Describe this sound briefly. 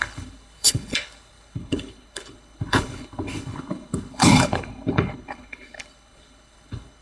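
Hair dryer blowing steadily, heating the phone's back glass to soften the adhesive underneath.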